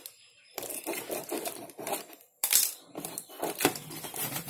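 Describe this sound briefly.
Cardboard box being opened by hand: irregular rustling and scraping of the flaps, with packing tape crinkling and tearing.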